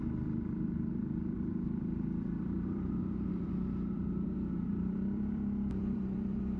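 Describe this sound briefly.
ATV's V-twin engine running under way.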